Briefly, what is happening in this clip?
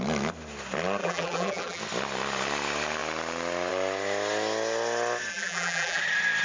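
Racing car engine accelerating hard.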